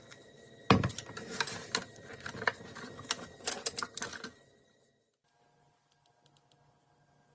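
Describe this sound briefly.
Hot water poured from an electric kettle into a paper instant-noodle cup, amid handling noises.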